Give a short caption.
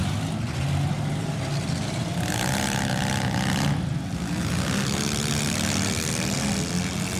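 Many street-stock demolition derby cars' engines revving hard all at once, pitches rising and falling as they accelerate, with scattered crunching impacts of cars ramming each other.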